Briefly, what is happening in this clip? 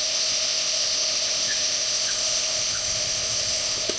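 TIG welding arc on carbon steel pipe during the root pass, the torch cup walked along the groove.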